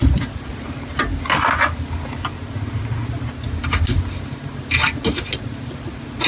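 Light, scattered clicks and small rustles as jumper wires' spade connectors are pushed onto small 12 V battery terminals, irregular, about seven in all.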